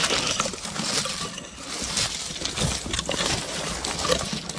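Dry undergrowth and dead reeds rustling and crackling as someone pushes through on foot, with many small sharp cracks of twigs.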